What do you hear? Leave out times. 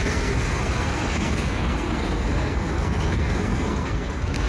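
Freight cars rolling slowly along a yard track during switching.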